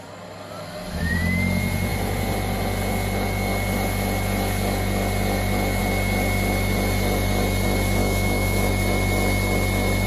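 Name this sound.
air blower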